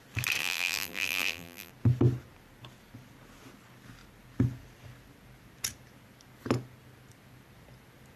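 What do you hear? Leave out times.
Plastic Pyraminx puzzle being turned fast by hand: bursts of clacking, scraping turns.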